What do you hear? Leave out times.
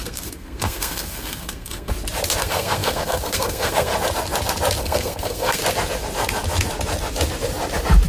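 Carving knife cutting into a cherry-wood printing block.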